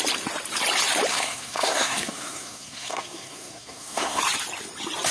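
Footsteps wading and sloshing through shallow swamp mud and water, with brush and dry sago-palm fronds rustling and crackling underfoot in irregular strokes. A single sharp knock near the end is the loudest sound.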